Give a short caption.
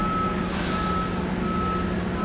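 Forklift engine running steadily.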